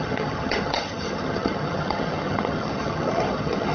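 A small cardboard box being handled and turned over in the hands: a few light taps and clicks of fingers and card, the loudest a little under a second in.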